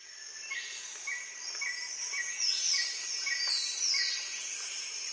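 Forest ambience fading in: a steady high insect drone, a short chirp repeated about twice a second, and a few falling whistled bird calls near the middle.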